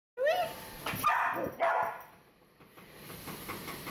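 Young dog barking at shadows on the wall: a short rising yip, then two loud barks within the first two seconds, followed by faint clicks.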